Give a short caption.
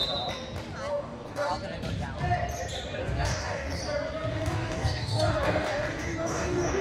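A volleyball rally in an echoing school gym: the ball is struck with sharp slaps amid players' calls and shouts.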